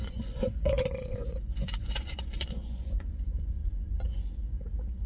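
Clicks and crackles of a plastic drink bottle being picked up and handled, loudest in the first two seconds, over a steady low rumble in a car cabin.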